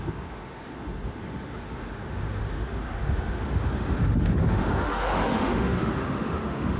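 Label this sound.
vehicle engine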